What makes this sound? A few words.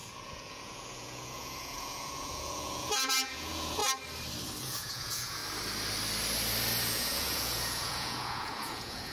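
truck horn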